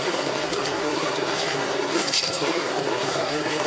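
Ice slurry pumping rig running steadily with a constant mechanical drone, and a brief clatter a little past two seconds in.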